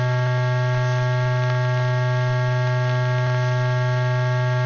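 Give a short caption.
Steady electrical mains hum with a few faint steady higher tones above it, unchanging throughout and with no other sound.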